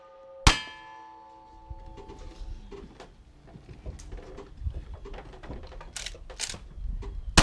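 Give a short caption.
Gunshots, each followed at once by the ringing clang of a hit steel target, with the targets ringing at different pitches.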